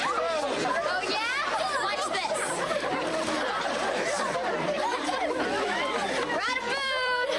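A crowd of teenagers talking and shouting over one another at a party, many voices at once; one voice lets out a long high shout near the end.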